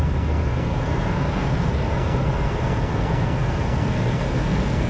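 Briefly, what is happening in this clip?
Steady rush of air around a glider in flight, heard from inside the closed two-seat cockpit.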